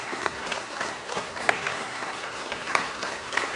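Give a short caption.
Audience applause, many people clapping.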